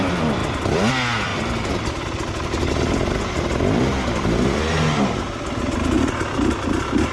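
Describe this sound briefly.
Enduro dirt bike engines revving up and down over and over.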